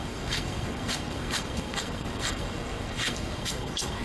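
About ten faint, short scratches at uneven intervals: fingertips rubbing and sprinkling baking soda into a crack in a plastic snowblower gas tank.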